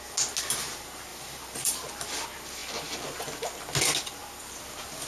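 Scattered light clicks and knocks from a metal-framed 17-inch LCD panel being handled and shifted on a work mat, with the loudest knock, a quick double, about four seconds in as the panel is set down.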